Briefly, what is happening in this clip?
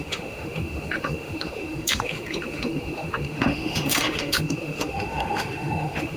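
A person chewing and smacking their lips while eating rice with fish curry, with frequent sharp wet mouth clicks at irregular intervals.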